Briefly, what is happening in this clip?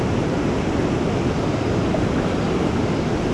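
Steady rushing of a river's flowing current, a continuous even noise heavy in the low end, with no breaks.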